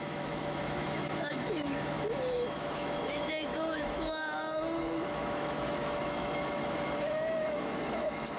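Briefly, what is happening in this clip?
Carnival kiddie ride machinery running with a steady hum, with the voices of people around mixed in.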